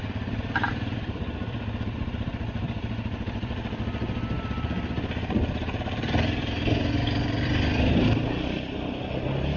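Off-road vehicle engine running under throttle while riding across sand, with a steady fast pulse and a brief louder surge near the end.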